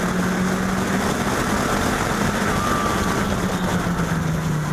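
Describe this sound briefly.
Mini stock race car's engine heard from on board at racing speed, running hard.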